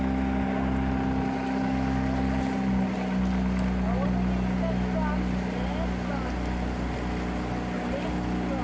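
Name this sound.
motorboat engine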